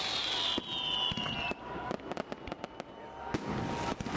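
Fireworks going off: a whistle that falls in pitch for nearly two seconds, then a quick run of sharp crackling pops, with scattered bangs after it.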